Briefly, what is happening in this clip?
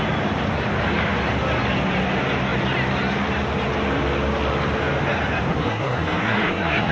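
A loud, steady aircraft engine drone with a background murmur of voices.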